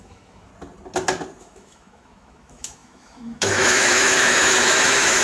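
Electric mixer-grinder grinding fried onions and tomatoes into a paste. A few knocks and clicks as the jar is handled, then the motor starts abruptly about two-thirds of the way in and runs loudly and steadily.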